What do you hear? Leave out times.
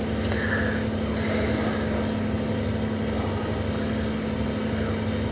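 Steady mechanical hum of running kitchen equipment.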